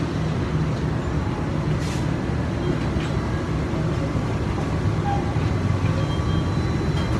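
Steady low rumbling hum of machinery, with a few faint ticks.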